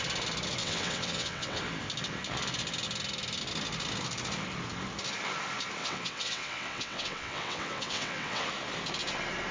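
Motocross motorcycle engines running, a rough, crackling, fluctuating noise.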